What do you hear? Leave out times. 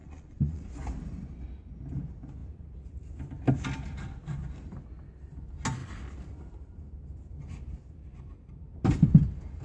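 Irregular clicks, knocks and light scrapes of tools and parts being handled inside a truck cab.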